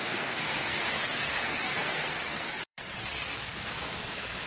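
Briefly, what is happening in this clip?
Heavy tropical-storm rain and wind, a steady hiss heard from inside a room through a window.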